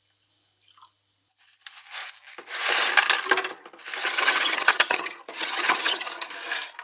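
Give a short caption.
A stainless-steel ultrasonic cleaner tank is handled with a few knocks.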